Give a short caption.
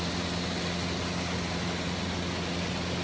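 Light airplane's engine and propeller droning steadily, heard from inside the cabin in flight.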